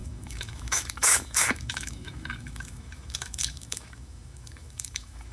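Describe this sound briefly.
Boiled lobster shell crackling and crunching as it is picked apart by hand, with close-up chewing.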